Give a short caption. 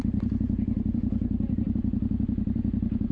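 Yamaha Ténéré 700's parallel-twin engine running on an off-road ride.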